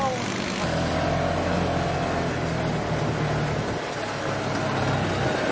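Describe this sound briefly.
Side-by-side off-road vehicle (UTV) engines running at speed, a steady engine drone that shifts in pitch several times.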